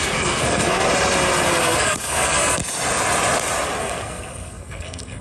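Size-5 conic fountain firework hissing as it burns, with three sharp cracks a little past two, three and nearly three and a half seconds in. The hiss dies away near the end as the fountain burns out.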